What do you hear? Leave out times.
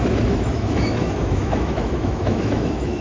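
Train running on the rails.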